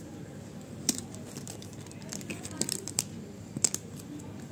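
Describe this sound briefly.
Marker pens and a sheet of paper being handled, giving sharp clicks and paper rustles.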